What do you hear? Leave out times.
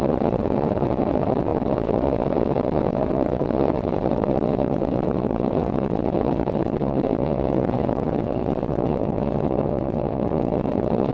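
Steady wind rush over the microphone of a Honda CB400 Super Bol d'Or motorcycle under way, with the bike's inline-four engine running beneath it.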